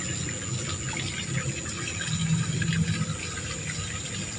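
Water trickling and flowing steadily, with a thin steady high tone over it.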